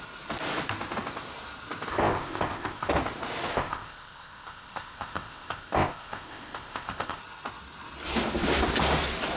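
Scattered faint clicks and a handful of sharper knocks, spread unevenly, with a stretch of rustling in the last couple of seconds.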